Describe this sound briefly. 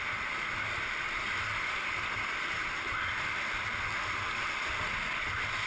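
Whitewater rapids rushing steadily, heard from a kayak running through them, growing louder as the boat goes deeper into the rapid, with occasional splashes.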